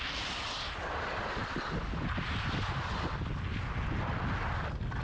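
Wind rumbling hard on the microphone of a fast-moving skier, with the hiss of skis carving groomed snow swelling and fading several times as the turns come and go.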